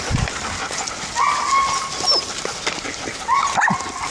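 Young puppy whining: one long, level whine about one and a half seconds in, and a shorter, broken whine near the end. A low thump comes near the start.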